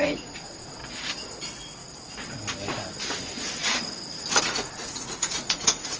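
Crickets trilling steadily in a high, even tone, with a few light knocks and clicks scattered through.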